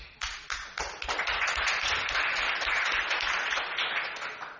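Audience applauding: a few scattered claps at first, then full applause that builds and dies away before the end.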